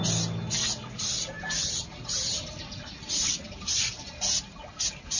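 Aerosol can of Armor All tire foam sprayed onto a car tyre in short, repeated hissing bursts, roughly two a second at uneven spacing.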